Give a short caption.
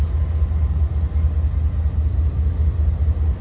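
Steady low rumble of a train passing at a distance.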